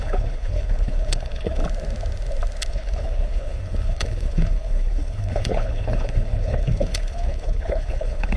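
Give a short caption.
Muffled underwater ambience from a camera held below the sea surface: a steady low rumble with a faint even hum and scattered light clicks throughout.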